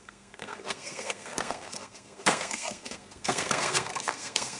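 Cardboard shipping case and plastic blister-packed diecast models being handled: crackling and scraping in bursts that get louder in the second half.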